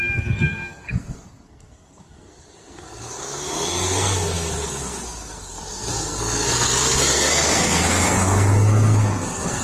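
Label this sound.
train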